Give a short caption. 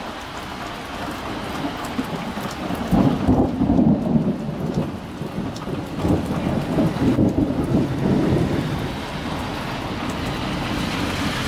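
Thunder rumbling over steady rain.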